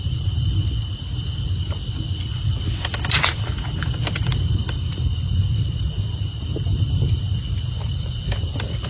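Night insects, crickets among them, chirring steadily in high-pitched bands over a low steady rumble. Scattered sharp clicks, with one louder crack about three seconds in.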